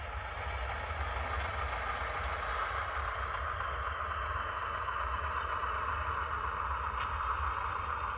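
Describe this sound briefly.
Model locomotive's sound decoder playing a steady locomotive running sound with a low hum.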